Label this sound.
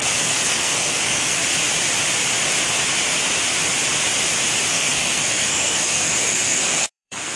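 waterfall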